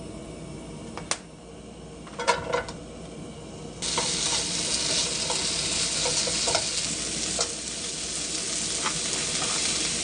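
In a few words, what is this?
chopping, frying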